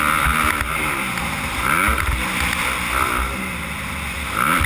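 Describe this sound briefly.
Suzuki 250 motocross bike's engine revving up and dropping back again and again as it is ridden hard on a dirt track.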